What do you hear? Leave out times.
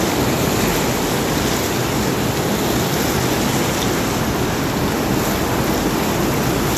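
Fast, turbulent river current rushing steadily past the boat, with wind buffeting the microphone.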